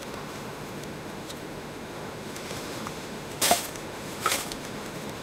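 Near quiet, then a few short, sharp scraping noises in the second half, about a second apart, as wood is handled and worked at a tree stump.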